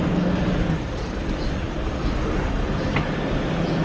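Street traffic noise with a motor vehicle's steady low engine hum, strongest in the first second and again near the end, over a low rumble of wind on the microphone as the bicycle rides along.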